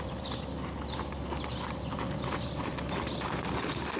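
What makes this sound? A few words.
horse hooves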